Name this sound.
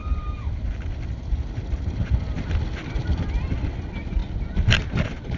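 roller coaster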